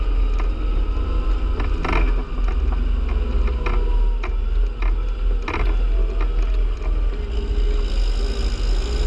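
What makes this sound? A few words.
applicator engine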